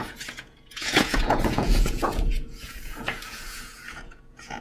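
Picture book's paper pages being turned by hand: a burst of page rustling and rubbing starting about half a second in, with a few light clicks and taps from handling the book around it.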